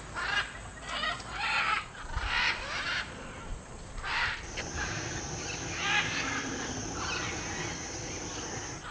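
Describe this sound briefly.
Rainforest parrots calling: a flock of small green parakeets chattering.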